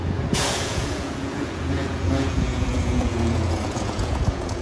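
Setra regional bus's diesel engine running as the bus pulls away and drives off, a steady low rumble with a faint engine drone. A sudden hiss comes in about half a second in and fades.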